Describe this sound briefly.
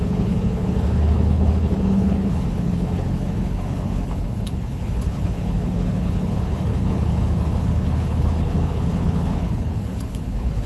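Semi truck's diesel engine and road rumble heard inside the cab while driving with a heavy load.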